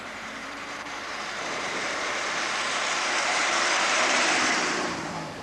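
A car drives past close by. Its tyre and engine noise builds as it approaches, is loudest as it goes by, and then fades, with the engine note dropping in pitch.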